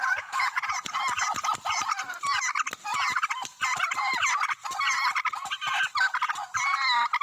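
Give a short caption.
Domestic turkeys calling.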